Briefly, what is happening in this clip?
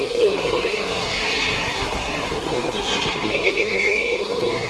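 Go-kart heard on board at speed, its motor's pitch slowly rising and falling as it works through the corners, with bursts of tyre squeal now and then.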